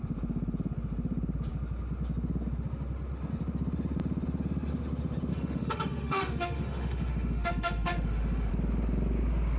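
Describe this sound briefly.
Heavy Hino dump truck's diesel engine running as it approaches. Its horn sounds two quick series of short toots.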